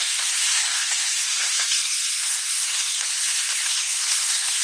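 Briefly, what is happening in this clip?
Chopped onion and grated carrot sizzling steadily in a frying pan as they are stirred with a spatula, with faint scattered ticks.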